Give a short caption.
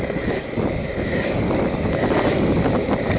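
Skateboard wheels rolling steadily over rough, cracked pavement, a continuous rumble with wind buffeting the microphone.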